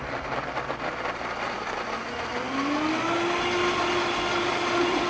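Vitamix blender motor running, blending a thick banana-and-yogurt mixture. About two and a half seconds in, its whine rises in pitch and then holds steady.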